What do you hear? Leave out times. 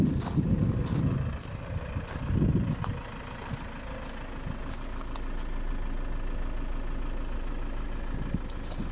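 Fiat Ducato's 3.0-litre diesel engine idling steadily.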